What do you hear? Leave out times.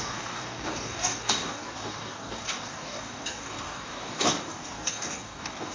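Kato mobile crane's diesel engine running under load as it lifts and swings a 40-foot shipping container.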